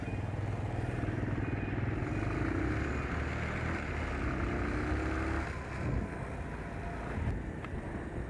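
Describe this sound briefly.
Bajaj Pulsar 220 motorcycle riding under way: the single-cylinder engine hums steadily under wind and road noise.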